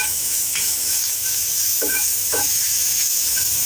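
Chicken masala sizzling in a frying pan while a metal spatula stirs and scrapes it, with a few separate scrapes against the pan, the sharpest near the end.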